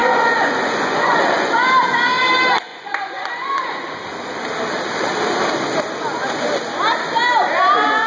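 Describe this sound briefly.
Splashing water from freestyle swimmers, heard as a steady wash, with spectators' voices shouting and calling out over it in short bursts.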